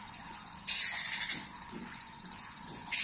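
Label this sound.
leafbird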